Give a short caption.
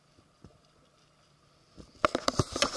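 A faint steady hum.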